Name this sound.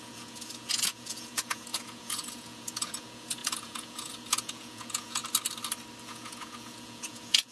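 metal lathe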